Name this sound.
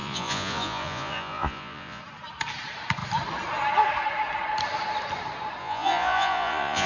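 volleyball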